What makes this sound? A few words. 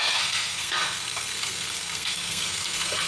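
stir-frying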